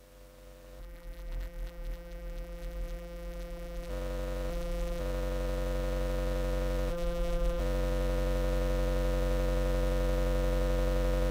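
Steady electrical hum, a low buzz with many even overtones, fading in from near silence about one and a half seconds in and slowly growing louder.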